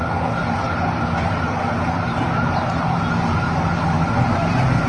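Steady city street and traffic noise with a continuous high-pitched tone held level over it.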